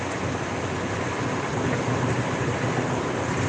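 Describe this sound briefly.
Steady road noise inside a car's cabin at freeway speed, a low, even rumble of tyres and engine with wind.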